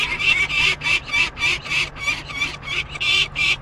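Peregrine falcon chick, about three weeks old, calling in a rapid run of short, repeated cries, about four a second. This is the noisy protest of a chick being handled for banding.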